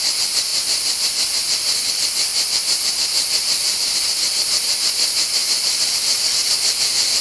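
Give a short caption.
Cicadas chirring: a steady, high-pitched drone with a fast, even flutter and no break.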